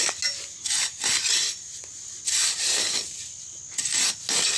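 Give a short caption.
A long steel digging bar scraping, crunching and clinking as it is driven and levered into hard, dry soil to loosen a cassava root. The strokes are irregular, with a few sharp clinks.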